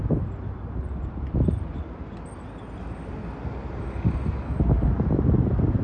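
Wind buffeting the microphone in irregular low thumps, heaviest near the end, over a steady low outdoor rumble.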